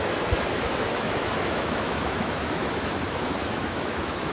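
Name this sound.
stream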